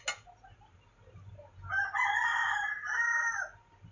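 A rooster crowing once, a single call of about two seconds starting near the middle. A few light clicks at the very start.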